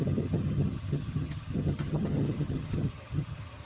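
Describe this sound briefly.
Electric arc welding of a steel caster mounting plate.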